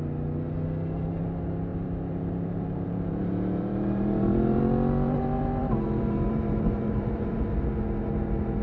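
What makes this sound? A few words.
motorcycle engine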